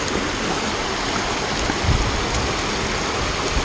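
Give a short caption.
Small rocky mountain stream running shallow over stones, a steady rush of water.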